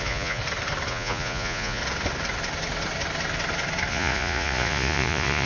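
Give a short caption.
Off-road jeep's engine running low and steady.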